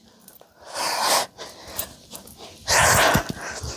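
A woman breathing hard during exercise: two breaths, a soft one about a second in and a louder one about three seconds in.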